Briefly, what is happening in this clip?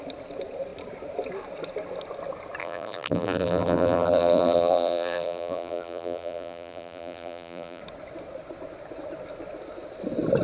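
A scuba diver breathing through a regulator underwater.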